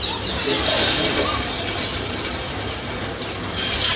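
Potato patties sizzling in hot oil in a frying pan as they are laid in to shallow fry. The hiss swells about a second in and again near the end, as patties go into the oil.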